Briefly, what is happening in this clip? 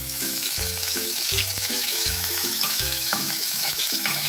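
Minced garlic frying in hot oil in a caldero.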